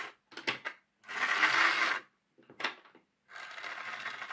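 Hornby Dublo Class 20 model locomotive's electric motor and metal gears running on the track, a wee bit grindy sounding. It runs in short stops and starts, then steadily near the end.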